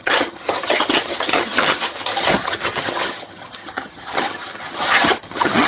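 Packaging rustling and crinkling by hand in a quick, irregular run of scratchy scrapes as a parcel is opened.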